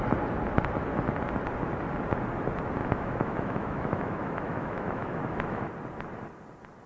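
Outro of a dubstep track: a dense noise wash scattered with crackles and pops, with the loudest pop just after the start, fading out over the last second or so.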